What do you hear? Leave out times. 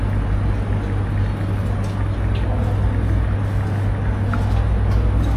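Steady low rumbling hum of background ambience, with a few faint clicks.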